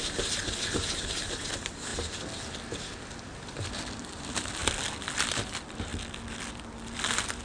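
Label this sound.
dough handling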